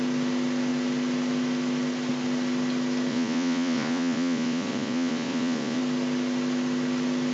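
Steady electrical hum of several constant tones over a light hiss, unchanging throughout: the recording's background noise.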